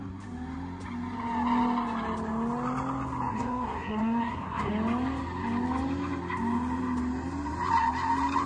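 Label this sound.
drifting car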